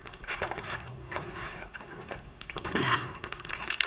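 Small clicks and scratches of fingers prying at the plastic speedometer needle of an Audi instrument cluster, working the pointer off its spindle. The loudest scratching comes about three seconds in.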